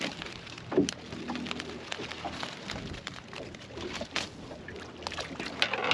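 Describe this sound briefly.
Water splashing beside a boat's hull.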